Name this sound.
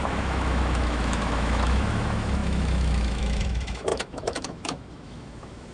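car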